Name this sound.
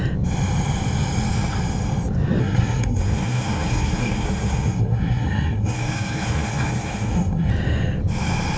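blowing through straw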